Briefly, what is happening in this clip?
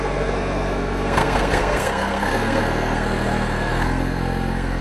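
Tractor engine sound, first with a fast, dense chugging.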